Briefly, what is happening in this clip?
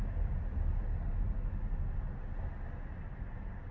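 Car engine and road rumble heard from inside the cabin while driving in slow city traffic.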